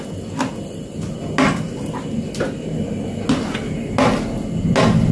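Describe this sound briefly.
Light, irregular knocks of a plate and spatula against a metal kadai as crumbled chhena is tipped and scraped into simmering milk, about nine taps in all.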